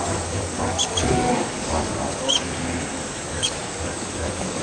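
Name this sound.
bird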